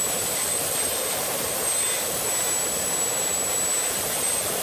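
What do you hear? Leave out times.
Jet engine on a test stand running steadily with a loud, high-pitched whine over a rushing noise.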